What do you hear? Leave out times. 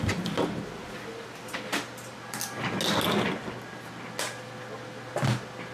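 Trading cards and hard plastic card holders being handled on a table: scattered light clicks and taps with a few short rustles, over a low steady hum.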